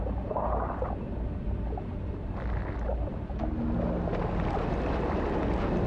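Low, steady underwater rumble, with a brief swell about half a second in and a couple of held deep tones about three and a half seconds in.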